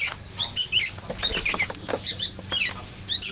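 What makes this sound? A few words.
bulbul chick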